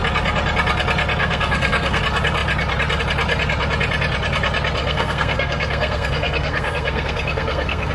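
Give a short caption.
Antique John Deere two-cylinder tractor engine running under load while pulling a weight-transfer sled.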